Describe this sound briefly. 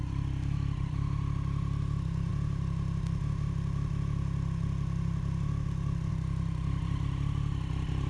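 A 2018 Triumph Street Triple 765 RS's 765 cc inline three-cylinder engine idling steadily through an SC Project titanium exhaust, with no revving.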